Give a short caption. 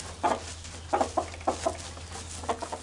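Chickens clucking.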